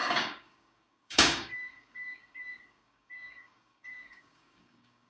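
Microwave oven being shut and started: a knock and a sharp thunk of the door closing, then five short keypad beeps, and the oven begins running with a low steady hum about four and a half seconds in.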